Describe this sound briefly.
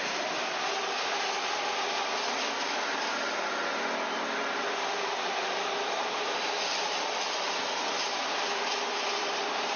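Steel coil line running: a hydraulic uncoiler turning a galvanized steel coil and paying the strip off into a roll-forming machine.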